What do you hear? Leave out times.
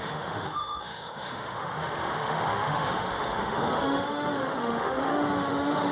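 Heavy traffic passing close by: trucks and cars going through the intersection, with a big truck's engine pulling through, its pitch rising and falling.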